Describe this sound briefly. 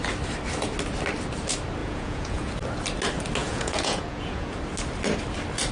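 Thin rubber gloves being pulled onto the hands: irregular sharp snaps and crinkles of the stretching glove material.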